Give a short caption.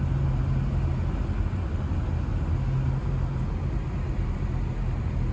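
Steady road noise inside a moving car: engine hum and tyres running on wet pavement.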